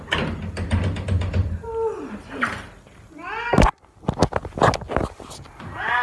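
F4 Savannah cat calling: two drawn-out calls near the end, each rising then falling in pitch. Before them there is a run of clicks and clatters, with one loud sharp knock about four seconds in.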